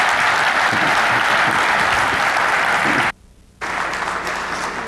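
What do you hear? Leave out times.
Audience applauding steadily.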